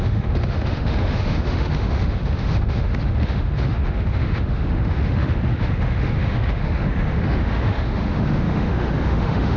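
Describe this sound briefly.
Rental go-kart running at racing speed, heard from a camera mounted on the kart: a steady, dense rumble from the kart with wind buffeting the microphone.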